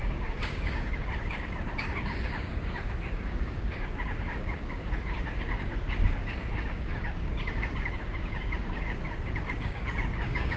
lippstadt, friedrichstraße, crows tree
in the evening. crows gathering in two trees along the silent water arm of the lippe river
soundmap nrw - social ambiences and topographic field recordings